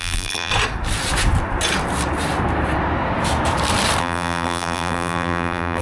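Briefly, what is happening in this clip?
Scraping and rubbing of metal trailer parts and packaging being handled and moved.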